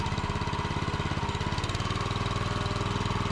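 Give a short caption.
MTZ-09N walk-behind tractor's single-cylinder petrol engine running steadily as the tractor drives along through grass.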